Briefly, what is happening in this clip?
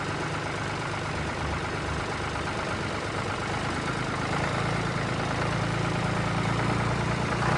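Tractor engine running steadily at low revs, a continuous low chug with small swells in level.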